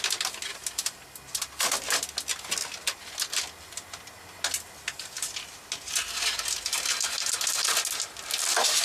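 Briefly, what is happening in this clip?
Paint masking being peeled off a freshly airbrushed model aircraft wing: intermittent rustling and crackling as the mask lifts away.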